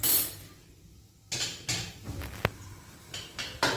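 Bay leaf and cinnamon crackling in hot oil in a pan, with scattered short pops and spits a few times a second and a brief lull about a second in: whole spices being tempered.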